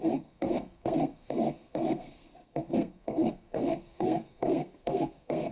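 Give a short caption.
A flat hand file is stroked back and forth across the teeth of a metal sprocket wheel from an Armortek 1/6-scale Tiger 1 model, deburring the sharp edges off the cogs.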